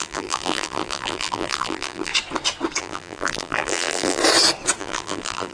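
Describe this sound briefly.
Close-miked eating sounds.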